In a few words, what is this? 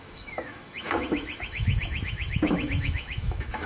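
scraping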